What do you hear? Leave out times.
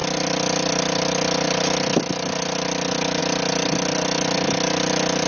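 The small engine of a paragliding tow rig running steadily.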